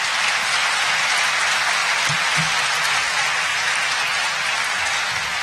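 Audience applauding: steady clapping from the crowd that begins to taper off near the end.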